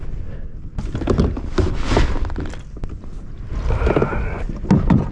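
Irregular knocks, thumps and scrapes on a fishing kayak as a just-landed bass is handled, with a cluster of sharp knocks about four and a half seconds in.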